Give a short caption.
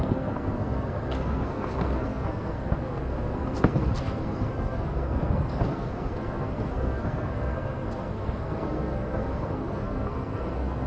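Electric off-road Segway rolling over paved pedestrian street.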